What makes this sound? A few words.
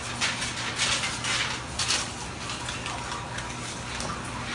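hair brushing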